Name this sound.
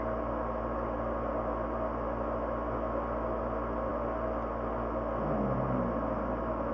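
hum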